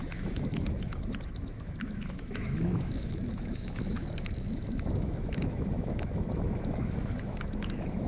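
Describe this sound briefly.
Wind buffeting the microphone and water sounds, a steady low rumble with scattered small clicks, while a hooked carp is being played.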